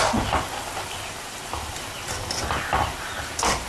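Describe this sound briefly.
Frozen French fries frying in hot oil in a pan, a faint steady sizzle broken by several short scrapes and knocks of a stirring utensil against the pan as the fries are pushed down into the oil.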